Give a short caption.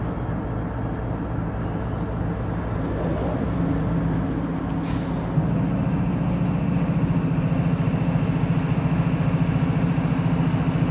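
A loaded coal train's diesel locomotives and cars rolling slowly while braking to a stop.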